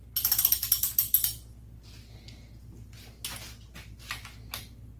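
Ratchet wrench clicking rapidly for about a second as a connecting-rod cap nut on a small-block Chevy V8 is run down, then a few single clicks of the wrench a couple of seconds later.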